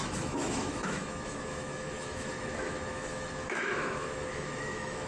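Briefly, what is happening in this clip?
A few sharp, irregular knocks, each with a short ring.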